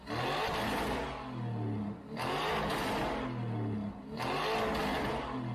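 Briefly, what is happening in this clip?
Lamborghini Urus twin-turbo V8 revved through a freshly fitted iPE full exhaust system.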